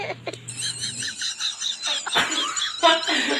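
People laughing, with high-pitched squealing giggles in the first half and a single sharp cough-like burst about halfway through.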